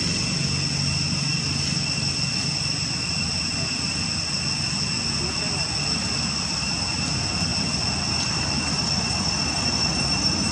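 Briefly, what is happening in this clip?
Steady outdoor insect drone: a continuous high-pitched buzz over a low rumble.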